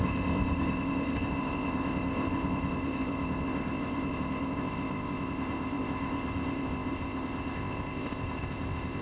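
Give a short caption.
Airbus A320's turbofan engines at climb power, heard in the cabin over the wing: a steady drone of rushing noise with a buzzsaw of many steady tones from the fan held through it.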